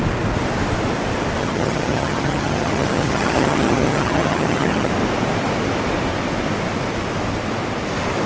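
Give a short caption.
Ocean surf washing onto a beach, with wind buffeting the microphone.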